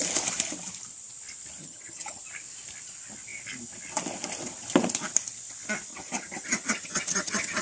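Khaki Campbell ducks splashing and scuffling in a shallow plastic wading pool, with soft quacking and clucking calls among the splashes. The splashing is busiest at the start and again from about four seconds in, with one sharper slap about five seconds in.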